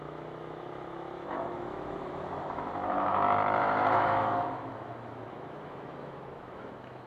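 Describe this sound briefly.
Suzuki Raider 150 motorcycle's engine, first running steadily and quietly.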